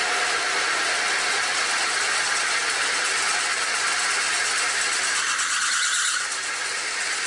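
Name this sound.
drill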